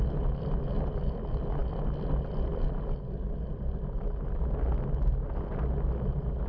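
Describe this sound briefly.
Steady low rumble of wind buffeting a bicycle-mounted camera's microphone while riding.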